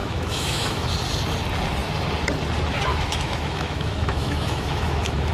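River snails sizzling in their shells on a wire grill rack over a fire, with a brief hiss about half a second in and a few sharp clicks over a low steady rumble.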